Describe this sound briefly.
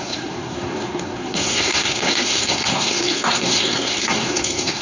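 Curry leaves sizzling and crackling in hot oil in a kadai, stirred with a perforated ladle.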